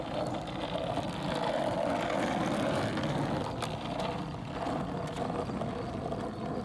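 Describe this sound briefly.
Skateboard wheels rolling over rough asphalt as the rider pushes along.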